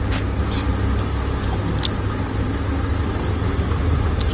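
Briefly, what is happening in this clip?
Steady low background rumble, with a few faint scattered clicks and taps.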